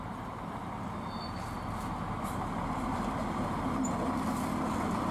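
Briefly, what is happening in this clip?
Yellow railway works vehicle (Bauzug) passing at slow speed: its engine running and its wheels rolling on the rails.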